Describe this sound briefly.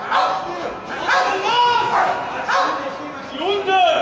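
Shouting voices from a crowd mixed with police dogs barking in short repeated bursts.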